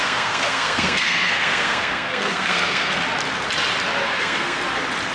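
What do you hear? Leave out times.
Spectators at an ice hockey rink applauding and calling out, a steady wash of crowd noise with voices mixed in.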